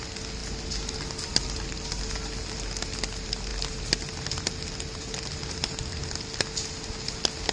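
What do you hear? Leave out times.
Light rain falling: a steady hiss with scattered sharp ticks of drops at irregular spacing, over a constant low hum.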